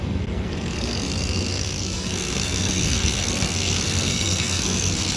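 Boat engine running steadily at low trolling speed, a steady low hum, with a high hiss that builds from about half a second in.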